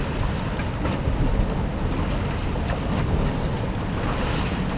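Choppy river water rushing and splashing around wooden posts, with wind buffeting the microphone in a steady low rumble.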